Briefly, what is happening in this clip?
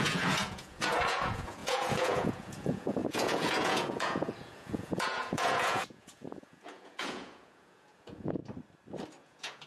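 Sheet-metal and wire parts of an old gas cooker clinking, knocking and scraping as it is taken apart.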